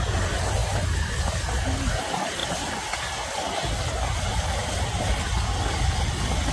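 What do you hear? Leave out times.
Whole chicken sizzling in sauce in a wok over a wood fire: a steady frying hiss.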